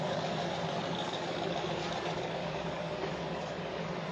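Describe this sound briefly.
Vehicle engines running steadily, a continuous low drone, as a Ford Raptor pickup is pulled up a rock ledge on a tow strap by a recovery rig.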